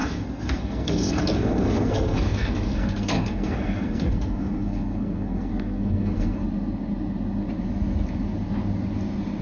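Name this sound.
elevator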